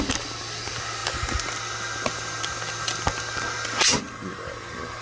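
Handling noise: a few sharp clicks and knocks, the loudest about four seconds in, over a steady low hum.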